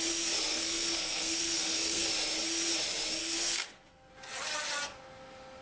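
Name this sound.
power drill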